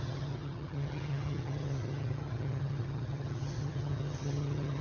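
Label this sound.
train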